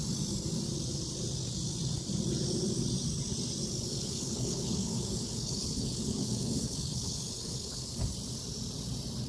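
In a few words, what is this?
wind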